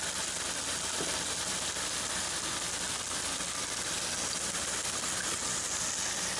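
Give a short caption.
Battered smelt deep-frying in a saucepan of hot oil: a faint, steady bubbling sizzle with a few small ticks scattered through it.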